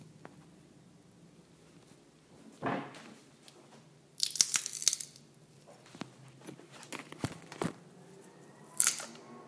garlic press mincer